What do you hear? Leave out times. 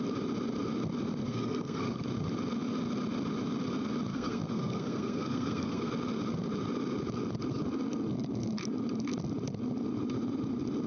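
Steady wind and road noise on a bicycle-mounted camera's microphone while riding, loud and unbroken.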